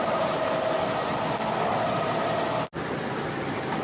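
Steady hiss of outdoor background noise with a faint held tone, both broken by a brief dropout about three seconds in, after which the hiss continues without the tone.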